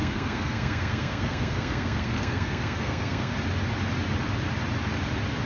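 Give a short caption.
Steady rushing air of an indoor shooting range's ventilation system, with a few faint clicks now and then.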